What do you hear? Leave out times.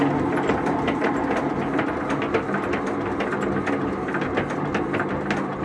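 Witte Engine Works 10 HP stationary engine running with a steady rhythmic clatter.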